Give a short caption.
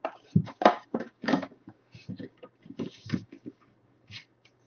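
Trading cards in hard plastic holders being handled and set into a wooden box.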